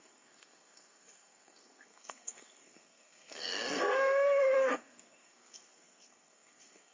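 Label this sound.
cow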